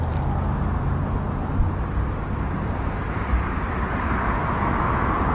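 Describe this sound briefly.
Wind and rolling noise of a bicycle riding along a concrete sidewalk.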